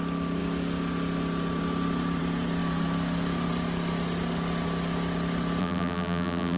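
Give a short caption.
Taiwan Power GT2000W inverter generator's 79cc single-cylinder engine running at a steady speed while it powers a battery charger. Its low hum holds even throughout, with a thin high tone above it.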